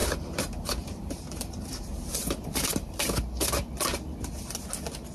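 Tarot deck being shuffled and handled by hand: faint, irregular card flicks and taps, with a few sharper snaps around the middle.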